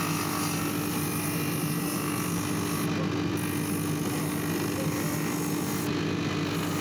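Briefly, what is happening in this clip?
A quiet steady workshop machine hum.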